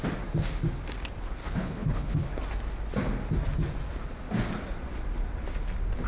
Pudong New Area, China - soundwalk
Away from the main road into the community of small streets, Walk through the school next
Communities, small market, Binaural recording, Zoom H6+ Soundman OKM II
Shanghai, China, November 2013